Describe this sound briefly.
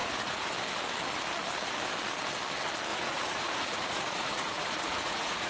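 Heavy rain pouring onto deep floodwater, a loud, steady hiss of drops splashing on the water's surface.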